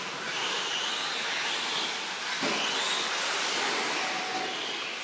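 Electric 1/10-scale 4WD short course RC trucks racing on dirt: their motors whine, rising and falling as the trucks accelerate and brake, over a steady rush of tyres and track noise. Two sharp knocks come about three seconds apart.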